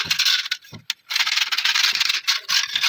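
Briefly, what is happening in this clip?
Metal AK magazine parts being handled on a wooden workbench: bursts of rattling and scraping, sharp clicks, and a couple of heavier knocks as parts are set down.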